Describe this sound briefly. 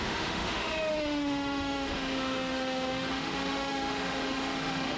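Gasoline chainsaws carving wood.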